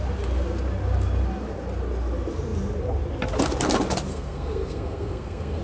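Sabja tumbler pigeon cooing, with the loudest call about three and a half seconds in, over a steady low rumble.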